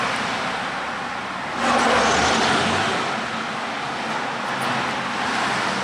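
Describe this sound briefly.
Steady background noise of road traffic.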